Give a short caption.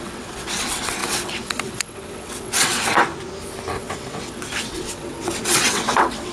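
Sketchbook pages being turned and handled.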